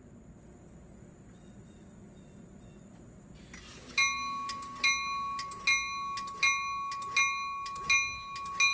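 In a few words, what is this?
bell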